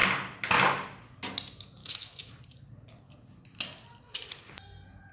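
A plastic mains socket handled and fitted against the sheet-steel cabinet of a voltage stabilizer: a run of irregular sharp clicks and knocks that stops near the end.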